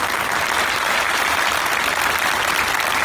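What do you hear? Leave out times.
A large seated audience applauding, many people clapping at once in a dense, even patter.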